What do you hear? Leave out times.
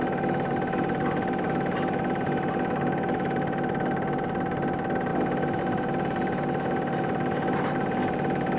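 Super 8 film projector running: a steady mechanical whir with a constant high tone held throughout.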